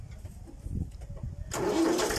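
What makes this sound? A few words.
tractor engine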